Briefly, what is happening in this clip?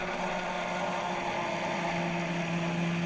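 Brushless electric motor of a Proboat Miss Geico 29 RC catamaran whining, its pitch stepping up and down several times as the throttle is opened and eased, over the hiss of water along the hull.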